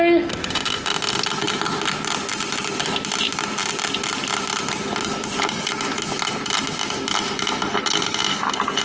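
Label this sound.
welder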